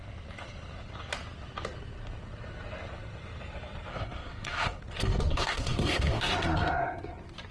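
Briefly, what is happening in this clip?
Hot-knife foam cutter working through the expanded polystyrene foam of an ICF block. There are faint crackles and a few sharp clicks.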